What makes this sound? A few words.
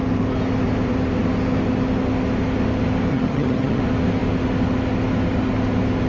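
diesel engine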